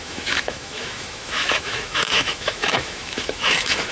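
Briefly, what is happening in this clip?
Knife shaving small chips off a dry spruce shovel handle: several short, irregularly spaced cutting strokes.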